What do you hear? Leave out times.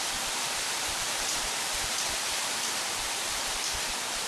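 Steady airy rush of the installation's cooling fans blowing into plastic garbage bags.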